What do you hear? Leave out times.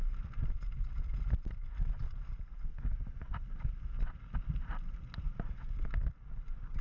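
Mountain bike descending a rough downhill trail at speed: wind buffets the microphone while the tyres and bike rumble and rattle over dirt, loose rock and wooden boardwalk slats, with many sharp clatters along the way.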